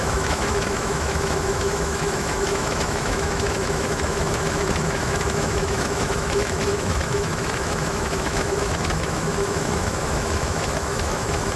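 Evinrude G2 200 HP two-stroke V6 outboard running steadily at speed under load, with a steady whine over rushing wind and water. It is on a test run after a foreign object blocking its cooling-water feed was cleared.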